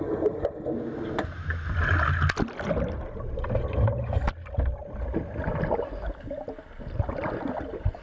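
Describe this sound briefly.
Water sloshing and bubbling, much of it heard muffled underwater, with scattered knocks and scrapes as a metal-frame egress trainer is capsized and submerged in a pool.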